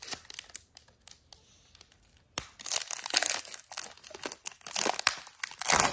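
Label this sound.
card pack wrapper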